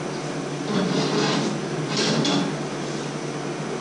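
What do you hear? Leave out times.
Metal clinks and knocks of an oven's wire rack as food on it is turned over, a string of separate sharp clicks.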